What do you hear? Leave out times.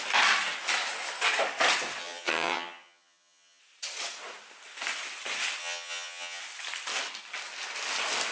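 Packing tape being ripped off a cardboard box in several loud tearing strokes. After a short break, rustling and crinkling as cushions and their packaging are pulled out of the box.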